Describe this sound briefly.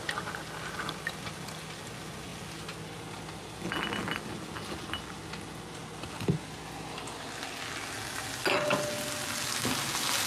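Soaked chickpeas scooped by hand out of their soaking water in a steel pot: short bursts of sloshing and chickpeas knocking against the pot, several times.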